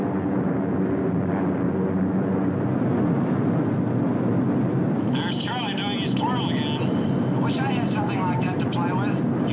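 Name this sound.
aircraft engine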